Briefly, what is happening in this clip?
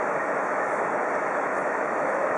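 Heavy fire-brigade truck's diesel engine running, a steady, unchanging mechanical noise with a faint constant hum in it.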